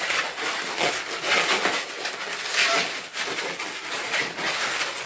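Inflated 260 latex modelling balloon being twisted and wrapped around a pinch twist by hand: latex rubbing against latex in a run of uneven scrapes.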